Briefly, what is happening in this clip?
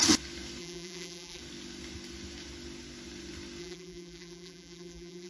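Sliced mushrooms sizzling in oil in a frying pan, a steady hiss.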